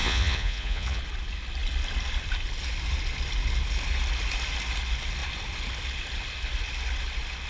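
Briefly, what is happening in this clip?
Churning white water of a tidal race rushing around a sea kayak, a steady hiss and splash, with wind buffeting the microphone in a low rumble.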